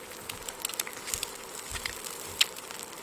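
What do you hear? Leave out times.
Egg and wild mushrooms frying in a pan on a gas camping stove: a steady sizzle with irregular sharp crackles and pops of spitting fat.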